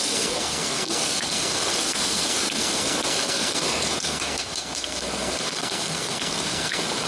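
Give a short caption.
Battered pieces of handmade fried food deep-frying in hot oil: a steady, crackling sizzle. A few sharp clicks sound over it.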